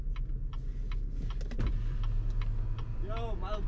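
A car's power window motor running down after a click about two seconds in, a steady low hum over the low rumble inside the 2016 Cadillac CT6's cabin. A voice starts faintly near the end.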